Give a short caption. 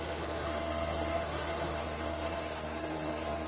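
Tohatsu 3.5 B2 single-cylinder two-stroke outboard motor running at full throttle, pushing a dinghy.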